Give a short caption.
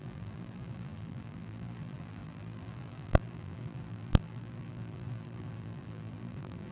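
Steady outdoor background hiss.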